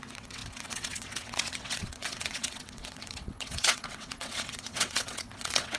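A squishy toy's plastic bag crinkling and crackling as it is pulled open by hand, with a sharper, louder crackle about three and a half seconds in.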